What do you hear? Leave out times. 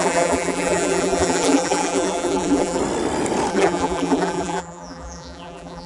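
A 16mm-scale garden railway railcar running along the track: its MFA Como gearhead motor and bevel-gear drive whirring, with the wheels rattling on the rails.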